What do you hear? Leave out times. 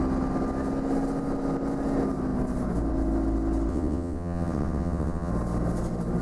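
Inside a Dennis Enviro 200 single-deck bus on the move.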